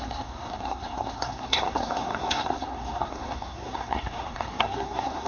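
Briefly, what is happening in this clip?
Breadfruit and spinach curry simmering in a stainless steel saucepan on a gas stove, its thick sauce bubbling with a steady faint crackle of small pops and a few sharper ticks.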